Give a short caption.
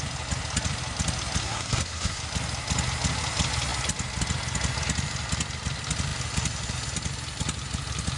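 1939 BMW R12 military motorcycle's side-valve flat-twin engine idling steadily.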